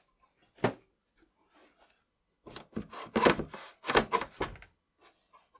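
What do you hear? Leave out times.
Irregular knocks, thunks and scrapes of aluminium Power Mac G5 tower cases and a fabric-padded wooden shelf being shifted and set in place, with rustling between the knocks.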